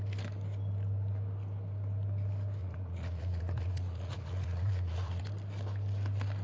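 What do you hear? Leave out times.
Close-up chewing of a crispy fried chicken tender, with small crunches and crinkles scattered throughout. A steady low hum runs underneath.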